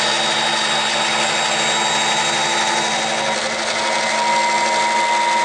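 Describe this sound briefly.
Band saw running and cutting through a clamped stack of thin wooden strips along a curve: a steady motor hum under the rasping noise of the blade in the wood.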